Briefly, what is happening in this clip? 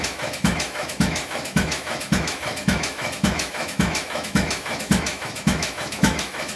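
6 hp Famous hit-and-miss stationary engine running warmed up.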